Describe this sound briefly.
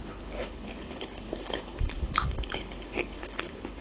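Close-miked mouth sounds of someone eating baked mussels: chewing.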